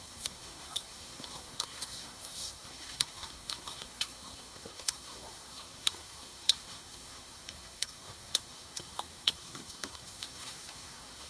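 A bite into a slice of fresh guava, then chewing the crisp fruit: a string of short, sharp crunches, two to three a second.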